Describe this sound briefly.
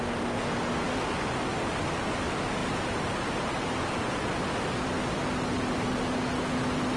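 Steady rush of airflow over the onboard camera of an electric FPV model plane in flight, with the propeller's faint low hum coming and going underneath.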